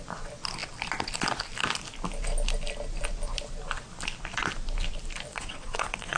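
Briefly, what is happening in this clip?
White Pomeranian crunching dry dog kibble from a plate, close-miked: a quick, irregular run of sharp crunches and chewing.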